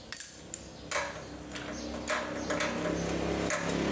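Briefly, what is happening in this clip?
Repeated sharp metallic taps and clinks of hand tools working on a Honda GX160 single-cylinder petrol engine.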